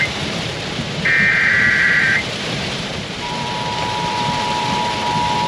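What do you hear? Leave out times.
Heavy rain falling hard on a 1996 Ford Bronco's roof and windshield, heard from inside the cab while driving.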